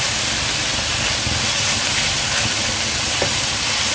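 Kangkung (water spinach) sizzling in hot oil in a wok as it is stir-fried and turned with a spatula, a steady hiss.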